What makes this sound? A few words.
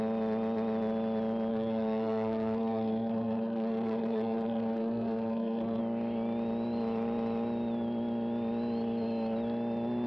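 motorcycle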